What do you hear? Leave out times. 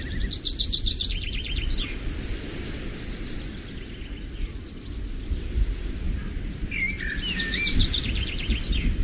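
Small songbirds singing.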